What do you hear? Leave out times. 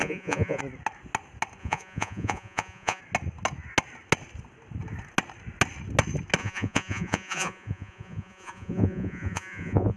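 A chisel being struck to cut through the tin-plate lid of a can.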